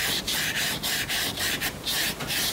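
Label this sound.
paintbrush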